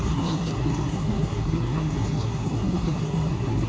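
A motor vehicle engine idling: a steady, unbroken low hum, with a few faint short high chirps over it.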